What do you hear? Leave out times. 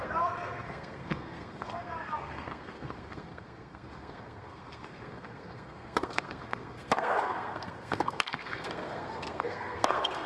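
Tennis match sound: crowd applause fading out.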